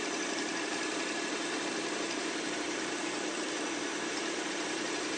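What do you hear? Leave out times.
Small 180x300 benchtop metal lathe running steadily, spindle turning a long shaft between centres while the tool cuts a long taper; a constant mid-pitched hum from the motor and drive with a hiss over it.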